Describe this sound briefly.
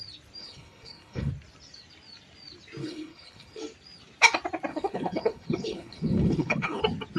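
Domestic chickens clucking.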